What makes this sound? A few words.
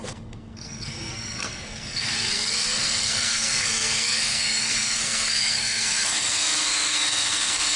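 drill mixer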